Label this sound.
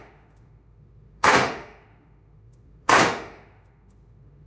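pistol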